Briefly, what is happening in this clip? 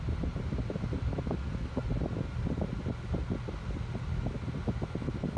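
Road noise heard inside a moving car's cabin: a steady low rumble of engine and tyres.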